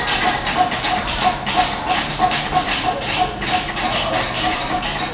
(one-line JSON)
{"title": "Boudhha, Kathmandu, Nepal - Metal-workers beating rhythmically with their hammers", "date": "2014-04-03 08:20:00", "description": "Recorded in the late morning on a sunny terrace, overlooking a street filled with metal-workers. They create intricate rhythmic patterns together.", "latitude": "27.72", "longitude": "85.36", "altitude": "1340", "timezone": "Asia/Kathmandu"}